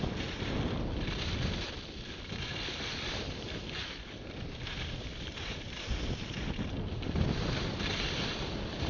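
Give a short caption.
Skis hissing and scraping over hard-packed snow through a run of turns.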